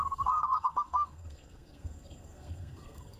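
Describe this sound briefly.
Local zebra dove (perkutut) singing loudly.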